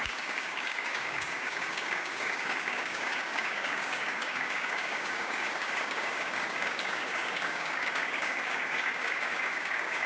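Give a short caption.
Audience applauding steadily.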